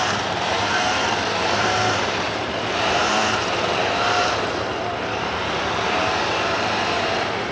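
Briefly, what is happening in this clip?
Powered paraglider's paramotor engine and propeller droning as it flies past, its pitch sliding up and down.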